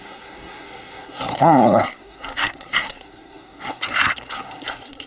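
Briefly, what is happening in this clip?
A Scottish terrier and a Rottweiler play-fighting, with play growls.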